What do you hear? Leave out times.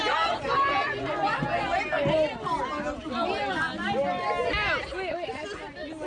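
Many children's voices chattering and talking over one another, with no single speaker standing out.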